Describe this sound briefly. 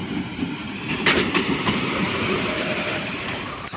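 Hitachi-built diesel-electric locomotive and its passenger coaches passing close by, the engine rumbling and the wheels clacking over rail joints.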